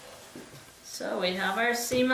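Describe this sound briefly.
Bernina sewing machine stitching a quarter-inch seam through paper-pieced fabric, running in four stretches with short stops between, its whine wavering as the sewing speed changes.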